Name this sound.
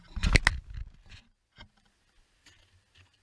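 footsteps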